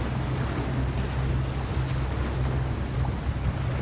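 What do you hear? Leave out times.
Steady low ship's engine drone over the noise of wind and moving water.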